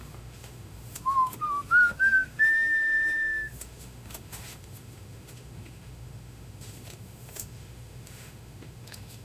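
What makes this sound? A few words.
whistling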